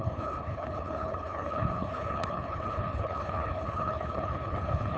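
Horn of an approaching CSX GE AC4400CW diesel locomotive held in one long steady blast, over the low rumble of the engine.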